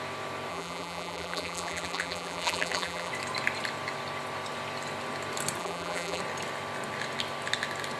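Oat milk being poured through a funnel into a glass bottle, with faint irregular splashing and trickling from about a second in until near the end as the bottle fills. A steady background hum runs under it.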